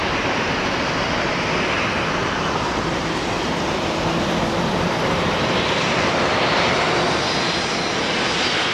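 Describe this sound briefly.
Boeing 737 airliner taxiing, its CFM56 jet engines running at low power.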